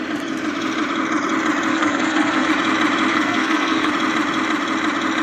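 Radio-controlled model vehicles running with a steady, engine-like idling drone.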